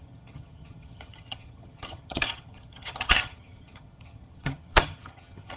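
Plastic snap clips of an HP 15 laptop's palm rest clicking as it is pried off the base with a plastic card: a string of sharp clicks, the loudest about five seconds in.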